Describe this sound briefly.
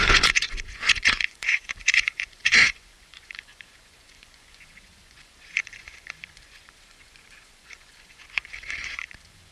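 Underwater sound picked up by a GoPro in its dive housing as it is lowered on a weighted line.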